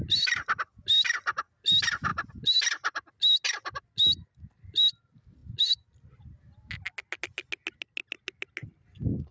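Grey francolin calling: a run of harsh, repeated calls, each with a high rising note, about three calls every two seconds, followed by a fast rattling trill lasting about two seconds. Two dull low thumps come near the end.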